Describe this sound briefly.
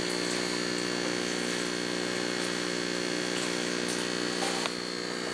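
A small electric motor running with a steady hum and a thin high whine.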